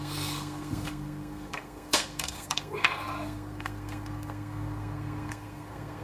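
A few light clicks and taps of small objects being handled on a workbench, the sharpest about two and three seconds in, over a steady low hum.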